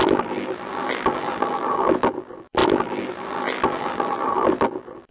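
A short stretch of boosted room audio, about two and a half seconds long, replayed back to back so the same knocks and muffled sound come round again each time. The uploader takes a faint sound in it for a female voice saying "careful".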